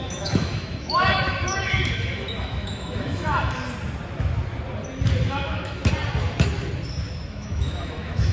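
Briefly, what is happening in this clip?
Basketball bouncing on a hardwood gym floor in a large echoing hall.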